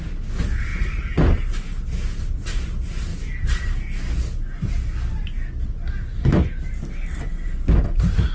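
Challah dough strands being rolled by hand on a work surface: soft repeated strokes, about three a second, with three thumps on the table, the loudest about a second in.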